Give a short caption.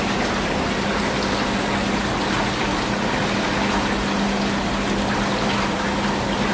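Platinum Spas hot tub's massage pumps running, the jets churning the water with a steady rushing and a steady low hum as they mix in freshly added chlorine.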